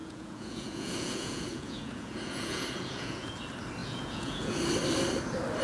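A squeezed plastic bottle of PVA white glue spluttering and squelching as glue and air are forced out of its nozzle along a wooden joint, in uneven spurts about a second long, with some squeaky wavering tones near the end.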